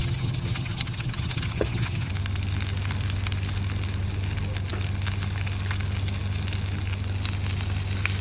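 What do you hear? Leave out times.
Rolled egg omelette frying on a ridged grill pan: a steady sizzle, with a steady low hum underneath and a few light clicks of metal tongs as it is turned.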